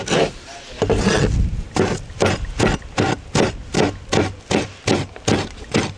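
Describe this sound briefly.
A large chef's knife chopping a pile of fresh herbs on a wooden cutting board, in a steady run of quick knocks of the blade on the wood.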